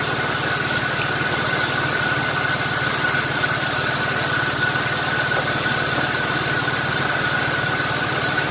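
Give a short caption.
1994 Chevrolet S10 Blazer's 4.3-litre V6 idling steadily, running on a newly replaced CPI spider injector, with a steady high whine over the engine note.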